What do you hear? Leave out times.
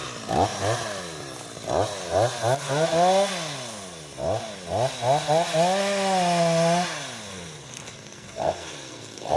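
Stihl MS 250 two-stroke chainsaw cutting through low brush and saplings. It revs up to full throttle again and again and drops back toward idle between cuts.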